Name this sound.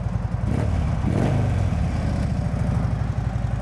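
motorcycle engine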